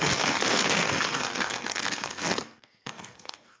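Plastic chip bag crinkled and rustled close to the microphone for about two and a half seconds, then rustled again more briefly and quietly, heard unfiltered with the call's noise suppression switched off.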